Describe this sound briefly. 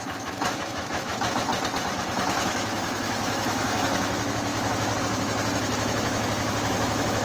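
Single-cylinder diesel engine of a two-wheel power tiller running a homemade rice huller, with a rapid, even knocking beat.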